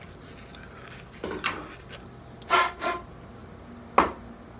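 Hand chamfer tool scraping around the inside edge of a freshly hacksawed steel shotgun barrel: a few short metallic scrapes, which deburr the cut muzzle. A sharp metal clank about four seconds in.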